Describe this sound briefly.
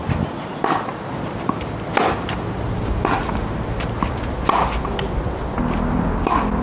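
Tennis ball struck by a racket again and again in a groundstroke drill.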